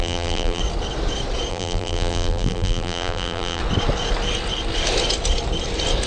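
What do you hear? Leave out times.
Riding noise from a bike whose chain has been over-tightened with no slack left.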